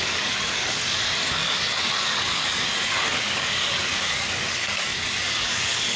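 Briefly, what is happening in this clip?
A steady hiss throughout.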